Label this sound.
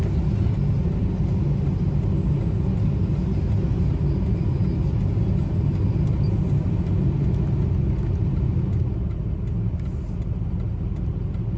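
car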